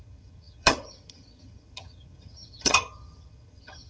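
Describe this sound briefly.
Needle-nose pliers clicking against the split link of a moped's steel drive chain while its spring clip is prised off.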